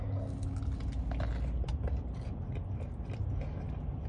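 A person biting into and chewing a fried potato-and-cheese corn dog close to the microphone: a run of small scattered clicks and crunches. A low steady hum runs underneath.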